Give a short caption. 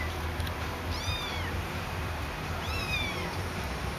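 A young kitten meowing repeatedly.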